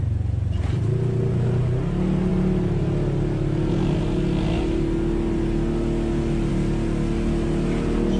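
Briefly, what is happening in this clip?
Polaris RZR side-by-side's engine running under way on a muddy trail.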